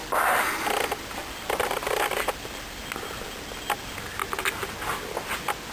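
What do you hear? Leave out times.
Rustling and brushing as the camera moves close along a foam rubber costume.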